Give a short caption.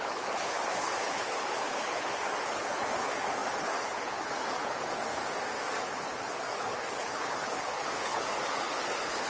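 Ocean surf: small waves breaking and washing in a steady rush, with some wind on the microphone.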